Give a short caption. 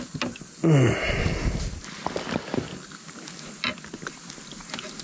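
Scattered knocks and handling noise on a plastic kayak as a freshly caught largemouth bass is lifted aboard and held.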